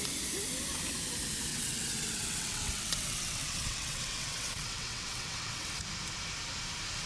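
Steady rushing noise with two sharp clicks, about three seconds in and about six seconds in.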